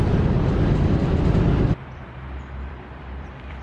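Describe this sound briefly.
Loud, steady running noise inside a moving city bus, engine and road noise together.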